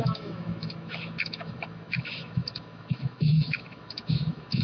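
Computer mouse clicking now and then, a handful of sharp clicks, with a few dull thumps from the desk, the loudest about three and a half seconds in.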